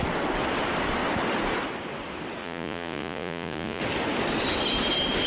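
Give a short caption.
Rapids of a fast river rushing over a rocky riffle, a steady loud wash of water, with wind buffeting the microphone.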